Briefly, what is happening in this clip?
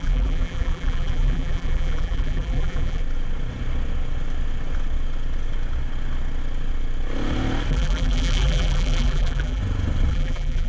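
AJP PR7's single-cylinder engine running at a steady riding pace, with wind and road noise.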